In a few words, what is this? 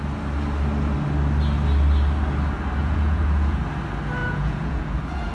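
traffic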